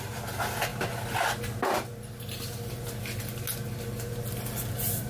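A few short knocks and rattles of parts being handled, the loudest about one and a half seconds in, over a steady low mechanical hum.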